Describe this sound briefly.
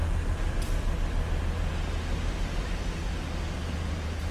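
Prameks diesel multiple unit pulling in along the platform.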